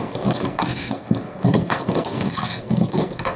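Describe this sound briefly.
A utensil stirring and scraping through dressed broccoli slaw in a ceramic bowl, with repeated clinks against the bowl's side.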